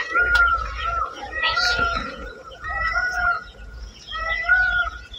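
Animal calls: short, level-pitched notes that repeat about once a second, with a sharp click about half a second in.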